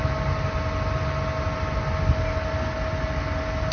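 2009 GMC C5500 boom truck's Duramax diesel engine running, with a steady whine over its low rumble. A short click comes near the end.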